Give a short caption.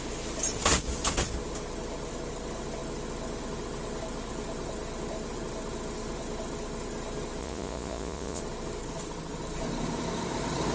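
Mercedes-Benz Citaro G articulated city bus heard from inside the cabin.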